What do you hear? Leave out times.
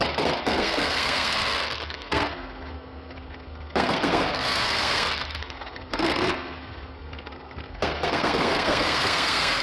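Fireworks display firing in volleys.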